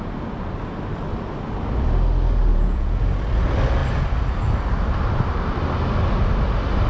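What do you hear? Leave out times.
Road and traffic noise heard from a car-mounted camera while driving.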